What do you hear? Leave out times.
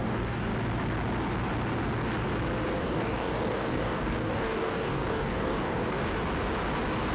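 Claas Lexion combine harvester running while it cuts and threshes rye: a steady, dense machine noise of engine and threshing works with a low hum.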